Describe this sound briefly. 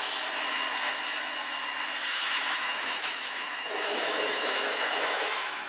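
High-pressure 5-axis CNC waterjet cutting a slab: a steady hiss of the jet through the material, with faint steady whining tones.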